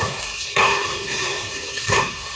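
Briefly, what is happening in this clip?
A few faint knocks and clinks over quiet room tone.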